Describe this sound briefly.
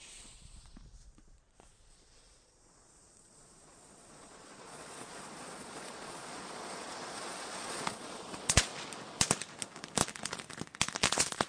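World Class Fireworks Frog Prince fountain firework burning. It starts with a spurt of sparks and a hiss.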